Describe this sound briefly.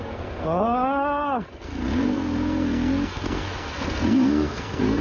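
Enduro dirt bike engine revving on the trail, its pitch climbing and dropping again and again with the throttle.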